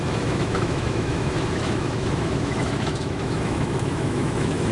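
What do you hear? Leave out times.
Four Wright R-1820 Cyclone nine-cylinder radial engines of a Boeing B-17G Flying Fortress running steadily as the bomber rolls along the runway, heard from inside its Plexiglas nose.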